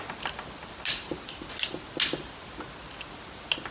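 Steel 11 mm spanners clicking against a hex nut and bolt head as they are refitted and turned to tighten a transducer mount's bolt, with three sharp clicks in the first half and a few fainter ones near the end.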